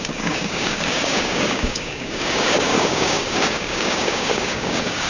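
Wind gusting and buffeting the microphone in an uneven rush, with a few faint ticks.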